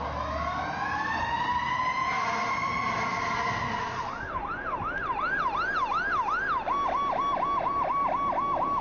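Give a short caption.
Fire engine sirens cycling through wail, yelp and a fast warble.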